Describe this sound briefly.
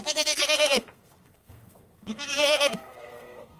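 Goats bleating.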